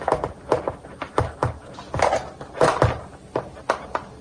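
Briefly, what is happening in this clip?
Flour being poured from a plastic container into a plastic bowl: a soft pouring hiss with about a dozen irregular light taps and knocks.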